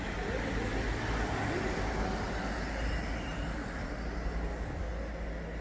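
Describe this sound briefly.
Street traffic: cars driving past at low speed, with steady engine and tyre noise and a deep rumble.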